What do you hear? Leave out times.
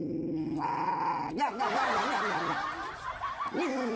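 A dog growling and grumbling in bending, drawn-out tones while a hand holds its muzzle.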